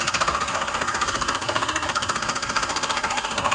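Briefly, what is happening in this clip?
Table-mounted jigsaw (scroll-saw style) blade reciprocating rapidly as it cuts wood into ring-shaped discs, a steady mechanical rattle.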